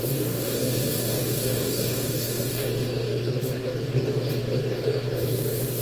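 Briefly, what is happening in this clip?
Steady rubbing as a part of an electric fan is scrubbed clean, the scrubbing stopping briefly several times, over a steady low hum.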